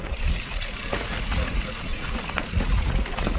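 Mountain bike tyres rolling over a dirt and rock trail, heard from a camera on a dog running close behind: a steady crunching haze with scattered clicks and rattles over a low, uneven rumble of wind and jostling.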